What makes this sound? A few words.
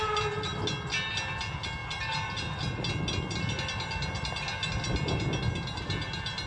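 steam whistle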